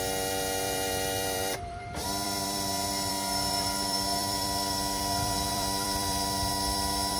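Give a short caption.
Volvo Penta SX-A sterndrive's electric power trim/tilt pump motor running with a steady whine as it tilts the drive.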